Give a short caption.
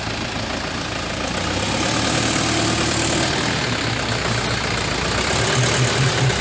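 A light box truck's engine running as the truck pulls out and turns across a narrow road, over a steady noisy hiss.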